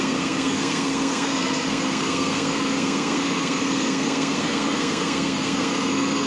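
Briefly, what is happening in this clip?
JCB backhoe loader's diesel engine running at a steady speed, a constant hum that neither revs up nor drops, while the backhoe arm digs soil.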